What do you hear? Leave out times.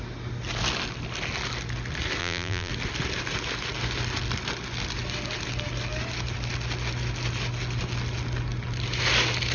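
Clear plastic bag of dry cat food crinkling and rustling as it is handled and repacked, with louder stretches and a few sharp clicks, over a steady low hum.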